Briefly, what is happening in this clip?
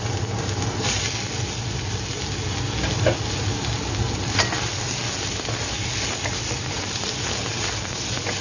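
Celery and tofu strips sizzling steadily in hot oil in a wok while being stir-fried with a wooden spatula, with a few light clicks of the spatula against the pan.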